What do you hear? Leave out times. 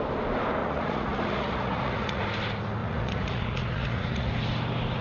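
Bugatti Veyron's quad-turbocharged W16 engine driving past and pulling away.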